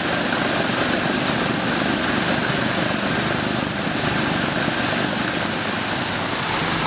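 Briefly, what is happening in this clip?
Twin piston engines of a propeller aircraft running on the ground.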